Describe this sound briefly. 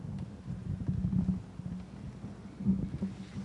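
Microphone handling noise as the handheld mic is passed to an audience member.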